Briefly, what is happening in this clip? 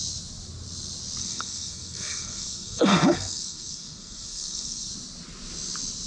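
Evening insect chorus.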